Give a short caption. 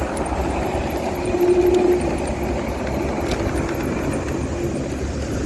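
iSinwheel S9 Max electric scooter running over a steady low rumble of wheels and wind, with a whine from its hub motor that comes and goes a few times. The rider calls the hub motor blown.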